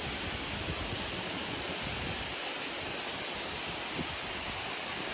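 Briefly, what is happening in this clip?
Steady rush of water, with irregular low buffeting on the microphone.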